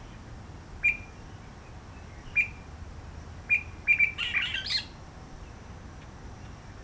Roche Merveilleuse, Réunion - Merle de lîle de la Réunion.
Merle de la Réunion.
Les piafs de l'île de la Réunion ont eu un heureux événement, d'un coup les humains se sont arrêté d'envahir la forêt avec des marmailles hurlants, on arrêté de se promener en ULM et en hélico, depuis le 19 mars 2020 c'est calme même quand il fait beau, et depuis des années on n'avait pas pu faire l'expérience du beau temps, ciel bleu + soleil en même temps que les chants d'oiseaux. Mais les oiseaux ne sont pas si actifs que cela, ils n'ont pas encore repris l'habitude d'exploiter cette partie de la journée pour leur communications longue distance.
La Réunion, France, 28 March 2020, ~11:00